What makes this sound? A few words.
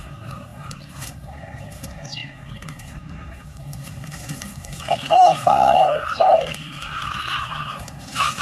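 frog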